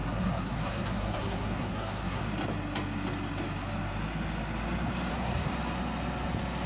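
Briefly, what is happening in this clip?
Case 90XT skid steer's four-cylinder diesel engine running steadily as the machine drives and turns on gravel.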